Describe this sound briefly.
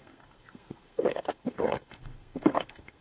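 Close-miked eating sounds of bubble tea: the milk tea is sucked through a wide straw and the chewy tapioca pearls are chewed, heard as short wet slurps and squishy chewing at irregular intervals.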